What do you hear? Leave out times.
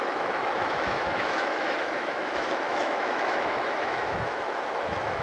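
Class 47 diesel locomotive running as it moves slowly over curved track and points.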